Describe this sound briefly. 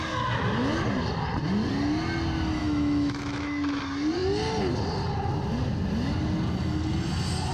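High-revving drift car engines rising and falling in pitch as the cars are held in slides, with tyre squeal and screeching. The sound changes abruptly several times between separate passes.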